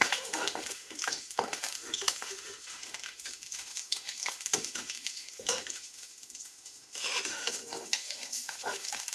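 Fish pieces sizzling in hot oil in a kadai, with a metal spatula scraping and clinking against the pan as the pieces are turned and lifted out.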